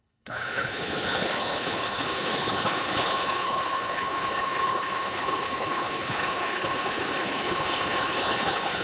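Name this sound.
vacuum cleaner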